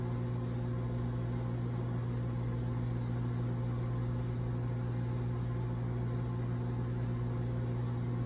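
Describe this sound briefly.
Microwave oven running with a steady hum while it melts chocolate.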